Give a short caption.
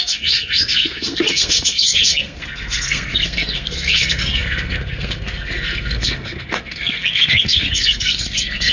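A flock of show-type budgerigars chirping and chattering together without pause, with a few knocks from wooden nest boxes being handled.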